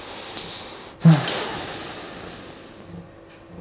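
A man drawing a breath and then letting out a long, audible sigh about a second in that trails off over a second or so.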